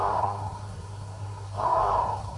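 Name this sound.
call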